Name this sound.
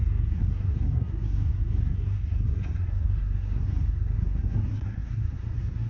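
ATV engine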